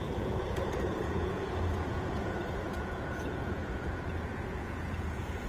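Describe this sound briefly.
Siemens Combino low-floor tram running past on street track with road traffic.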